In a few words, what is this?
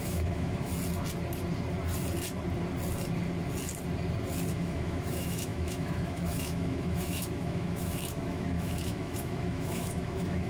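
knife cutting corn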